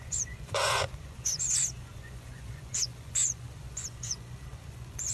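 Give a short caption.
Common kingfisher adult and nestlings in their nest burrow: many short, high chirps at irregular intervals.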